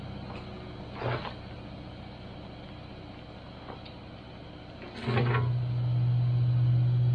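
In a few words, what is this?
excavator engine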